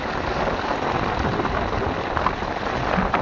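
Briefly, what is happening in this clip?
Motorcycle riding along a loose gravel road: a steady rough rush of tyres on stones, with scattered sharp clicks.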